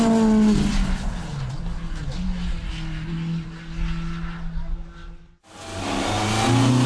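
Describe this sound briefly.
Racing car engine under hard acceleration, its note falling and climbing as the revs change through the gears.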